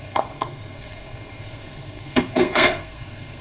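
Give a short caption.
Utensil clatter against a plastic food processor bowl as cooked chicken and chana dal are scooped in.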